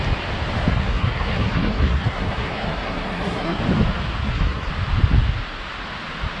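Wind buffeting the camera microphone in uneven gusts, a low rumbling noise that eases off about five and a half seconds in.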